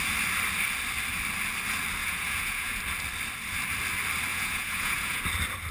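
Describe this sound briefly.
Skis hissing and scraping over groomed snow during a downhill run, with wind buffeting the microphone.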